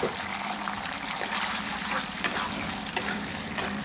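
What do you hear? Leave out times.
Sauce mixture with vinegar sizzling and bubbling steadily in a hot pan, over a low steady hum.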